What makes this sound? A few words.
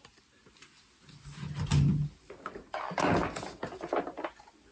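vacuum cleaner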